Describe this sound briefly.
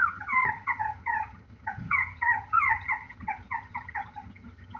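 Puppies whimpering in many short, quick high squeaks, coming in several runs with brief pauses between them.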